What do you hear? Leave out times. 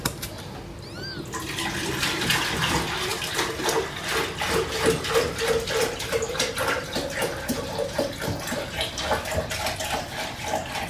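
Kittens nursing on their mother cat.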